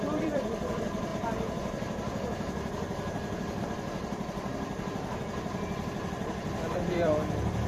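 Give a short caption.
Indistinct background voices of people talking over a steady low hum.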